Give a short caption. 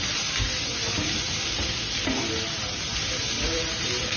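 Sliced bitter gourd, egg, onion and chillies sizzling in oil in a frying pan as a spatula stirs them. The spatula scrapes and taps the pan now and then.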